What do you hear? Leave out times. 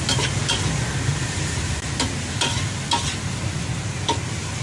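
A metal spatula scraping and clanking against a steel wok during stir-frying, over a steady sizzle of frying food.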